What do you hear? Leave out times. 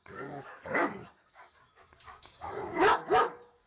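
German Shepherd barking: about a dozen loud, separate barks in irregular runs, the first ones drawn out.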